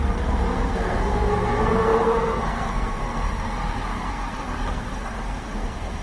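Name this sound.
vehicle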